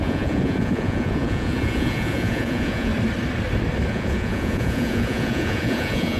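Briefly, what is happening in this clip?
Passenger train hauled by a Siemens Vectron electric locomotive moving past along a station platform.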